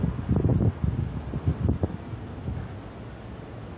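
Microphone buffeting: irregular low bumps and rumbles over the first two seconds, the loudest just before the two-second mark, then a steady hiss of street background.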